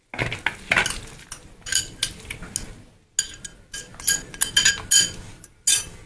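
A glass bowl knocking and scraping against a plastic bowl as grated cucumber is tipped out of it: a string of light clinks and taps, some with a brief glassy ring, the loudest about four and a half seconds in and just before the end.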